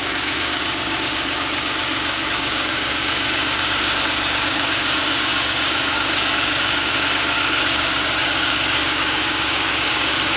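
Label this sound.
car engine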